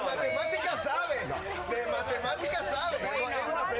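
Several adults talking over one another at once: overlapping chatter with no single clear voice.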